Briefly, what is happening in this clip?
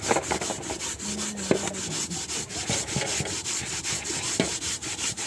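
Hand scouring the soot off the bottom of a metal rice pot with wet grit: a continuous gritty rubbing, with a few sharp knocks.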